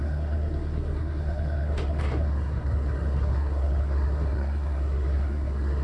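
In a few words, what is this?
excavator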